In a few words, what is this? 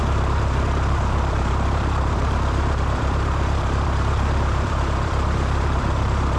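engine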